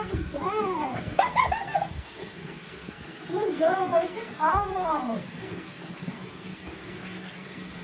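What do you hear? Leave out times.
Bathroom tap running into a sink while someone washes her face at it, a steady hiss of water.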